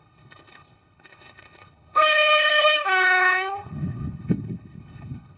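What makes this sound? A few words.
train horn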